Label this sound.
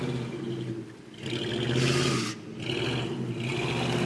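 truck engine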